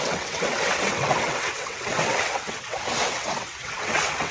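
Water splashing and sloshing, swelling and falling about once a second.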